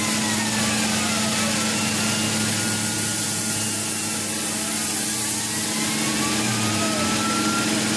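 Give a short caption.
Tormach PCNC 1100 CNC mill running the last pass of a spiral grease groove in a girder fork link.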